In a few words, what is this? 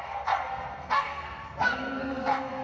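dog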